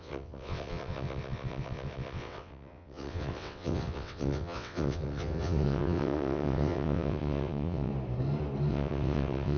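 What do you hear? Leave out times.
Yamaha JOG Aprio's 50 cc two-stroke scooter engine being cranked again and again, firing only in uneven, sputtering bursts with short pauses: it is hard to start.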